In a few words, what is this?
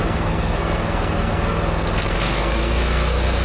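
welding machine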